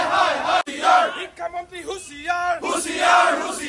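A crowd of men shouting protest slogans together in loud, repeated chants.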